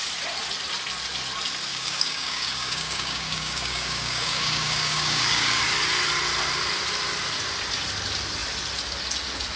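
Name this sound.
noise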